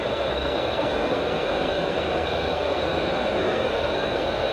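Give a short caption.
Hot-air reflow station's blower pushing air out through the handpiece nozzle: a steady rushing hiss with a faint high whine, used here to soften lead-free solder while desoldering a surface-mount part.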